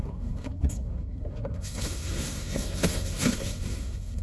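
Crinkling and rustling of takeout packaging for about two and a half seconds, starting about two seconds in, after a few light clicks.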